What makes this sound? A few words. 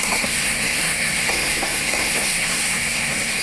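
bolt fitting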